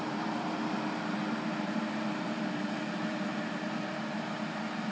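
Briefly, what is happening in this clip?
Kubota SVL75 compact track loader's diesel engine running steadily as the machine pushes and scoops mulch with its bucket. The engine hum gradually gets quieter as the loader works farther off.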